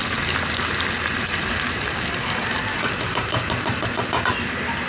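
Pan of chicken in tomato sauce sizzling softly as water is poured in, then a quick run of sharp crackling pops about three seconds in.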